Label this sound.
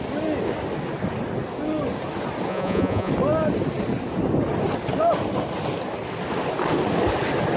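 ocean waves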